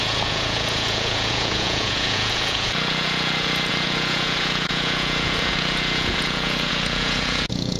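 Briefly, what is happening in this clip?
Gas snowblower engine running steadily under load while the machine clears deep snow and throws it out of its chute.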